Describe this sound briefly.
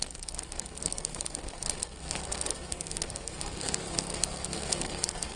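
Motorcycle engine running at a steady cruise, with wind rush and crackling buffeting on the microphone over rough concrete.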